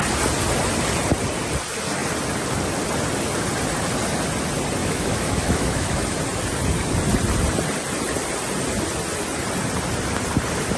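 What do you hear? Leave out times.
Floodwater rushing down a street in a steady, loud wash of water noise, with rain falling.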